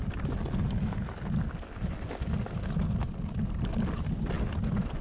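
Wind buffeting an action camera's microphone during a mountain-bike ride, a steady low rumble, with frequent clicks and rattles from the Commencal Meta TR 29 full-suspension bike and its tyres on the trail.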